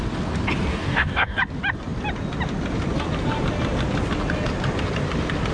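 Steady rush of churning water around a river-rapids raft, with a quick run of high chirps about a second in.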